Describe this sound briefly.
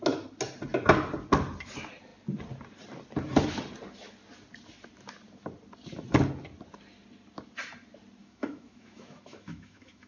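Irregular knocks, clunks and rustles of a motorcycle Tour-Pak and its mounting rack and wiring being handled.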